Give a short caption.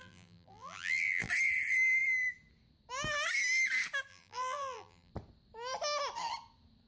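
A baby laughing and giggling in repeated high-pitched bouts.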